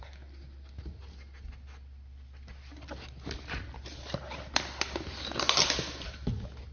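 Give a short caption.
Empty plastic water bottle being batted, bitten and knocked across a hardwood floor by a pit bull puppy: irregular hollow taps, thunks and crinkles, coming in flurries with short lulls between.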